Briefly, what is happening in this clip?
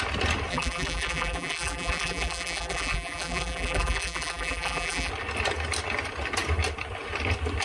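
Addi Express Kingsize circular knitting machine being turned slowly by hand during cast-on, its plastic needles and ring clicking in a quick, uneven patter as yarn is woven onto them.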